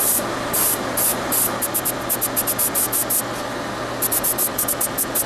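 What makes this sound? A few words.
airbrush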